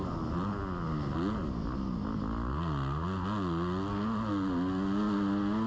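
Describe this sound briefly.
Motocross bike engine revving hard and falling back again and again, its pitch climbing as it accelerates and dropping through shifts and braking, several times over.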